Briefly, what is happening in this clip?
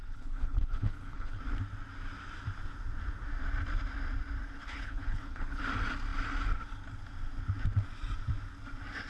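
Skis scraping and sliding over packed snow during a fast downhill run, under a steady low rumble of wind buffeting the camera's microphone, with a few brief louder swells.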